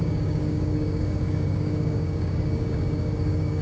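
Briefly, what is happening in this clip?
Diesel-electric bank engine locomotive running steadily, a deep engine drone with a constant whine over it.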